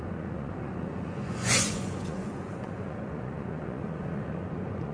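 A vehicle's engine and road noise running as a steady drone while driving, with one brief loud hiss about one and a half seconds in.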